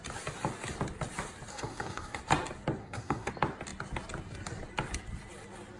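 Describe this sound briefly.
Irregular crackling and clicking of a plastic container and paper being handled.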